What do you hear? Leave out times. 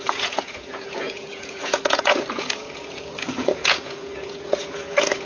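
Scattered light metallic clinks and taps from handling a Super Cub piston on its connecting rod: it is drawn out of the freshly sleeved cylinder and set down on a tray, and the bore is oiled from an oil can.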